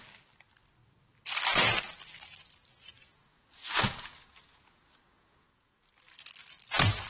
Sound effects > Natural elements and explosions
breaking stick leaves
Breaking stick on the leaves. Location: Poland Time: November 2025 Recorder: Zoom H6 - XYH-6 Mic Capsule
breaking, field-recording, forest, leaves, rustle, stick, twigs